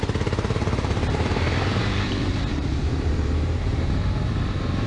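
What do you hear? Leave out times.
Motorcycle engine running while riding along a dirt road, with wind noise on the microphone.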